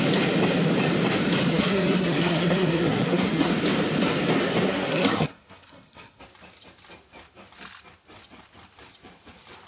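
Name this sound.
steam train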